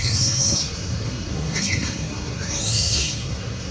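A macaque giving three short, high-pitched calls about a second apart, each rising then falling in pitch.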